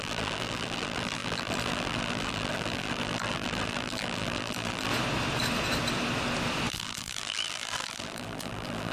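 A 3/8-inch impact wrench on a universal joint and extension, backing out an AC compressor mounting bolt: two short bursts about seven seconds in, then a run of about half a second. Before that there is a steady background hum with a few light clicks as the socket is fitted onto the bolt.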